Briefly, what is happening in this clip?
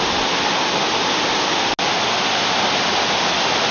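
Rushing mountain stream pouring over boulders and small cascades: a steady, unbroken rush of white water.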